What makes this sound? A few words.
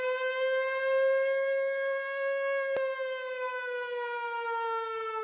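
siren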